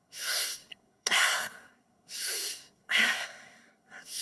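A woman acting out a sleeper's heavy breathing: about three slow breaths, each a softer breathy puff followed by a sharper one.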